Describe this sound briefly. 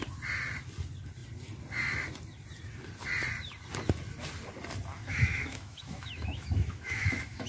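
Birds calling.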